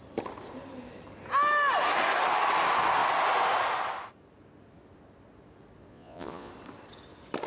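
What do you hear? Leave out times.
Tennis rally on a hard court.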